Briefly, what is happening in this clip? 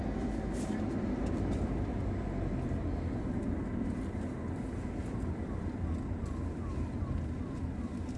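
Road noise inside a moving car's cabin.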